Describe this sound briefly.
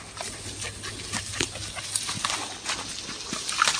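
Soft, irregular rustling and crunching of footsteps through grass and dry pine needles, with a German shepherd's breathing close by as it works a scent trail.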